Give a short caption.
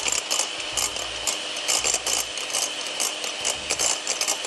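Electric hand mixer running at speed, beating eggs in a glass bowl, with a steady motor whine and rapid, irregular clicking as the metal beaters knock against the glass.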